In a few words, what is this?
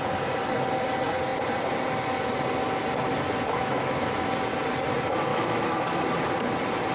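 lottery machine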